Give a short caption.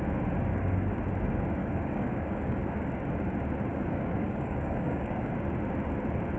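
Double-decker bus in motion, heard from inside on the upper deck: steady engine and road noise.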